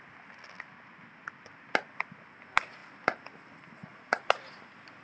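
Fireworks going off, a scattered series of sharp cracks and pops at irregular intervals, some much louder than others.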